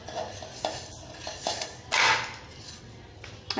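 Light clinks of a china plate and spoon against a steel mixer-grinder jar as spices are tipped in for grinding, with one sharper clank about two seconds in.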